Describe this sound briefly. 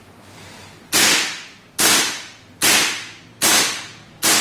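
KC-02 gas blowback airsoft carbine with its stock bolt, firing green gas semi-automatically.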